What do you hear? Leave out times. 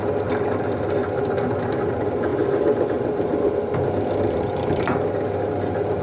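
Drill press motor running with a steady hum while a thin twist bit drills into a stone pine block.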